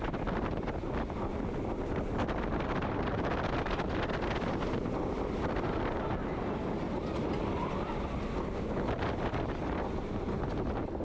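Wind rushing over the microphone of a rider in the front seat of a Mack launched roller coaster at speed, with the steady rumble and fast rattling of the train's wheels on the steel track.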